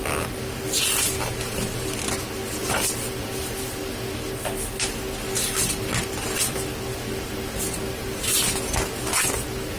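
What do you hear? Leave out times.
Pages of a hardcover book being turned by hand.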